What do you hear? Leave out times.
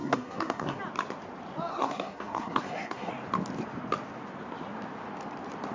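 Pickleball paddles hitting plastic balls on several courts.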